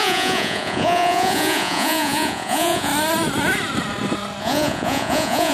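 HPI Savage X RC monster truck's small nitro engine revving up and down as the throttle is worked, its pitch rising and falling several times a second.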